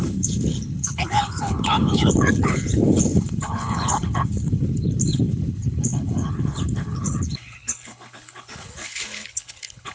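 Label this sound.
wind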